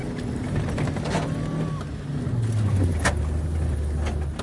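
Chevrolet car engine running hard, heard from inside the cabin while driving on a rough dirt road. The engine note rises about a second in and drops back around halfway, with a few sharp knocks from the bumpy road.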